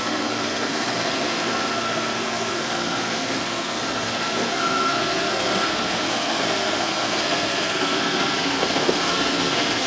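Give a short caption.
Robotic vacuum cleaner running.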